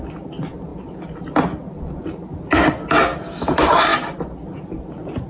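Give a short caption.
A person eating with a spoon from a wooden bowl.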